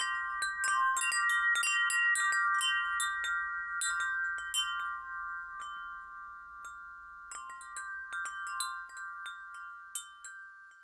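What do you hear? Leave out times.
Wind chimes tinkling.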